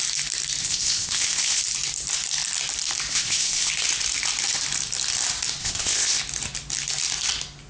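Clear plastic wrapper on a pack of trading cards being torn open and crumpled by hand: dense, continuous crinkling and crackling that fades out near the end.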